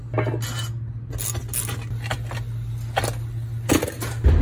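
Metallic clinks and taps of hand tools and the muffler as the muffler is unbolted and lifted off a Pioneer P41 chainsaw. There are about half a dozen separate clinks, and the sharpest comes about four seconds in.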